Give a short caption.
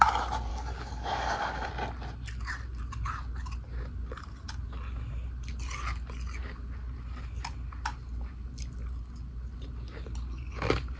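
Ice being bitten and chewed close to the microphone.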